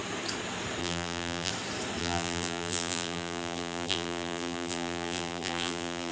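Eating by hand from a steel plate: a few faint clicks of fingers working rice and curry against the metal, over a steady hiss.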